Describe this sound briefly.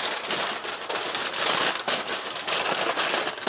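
Aluminum foil crinkling and crackling as a packet is double-wrapped: the sheet is folded over and rolled down tight in quick handling.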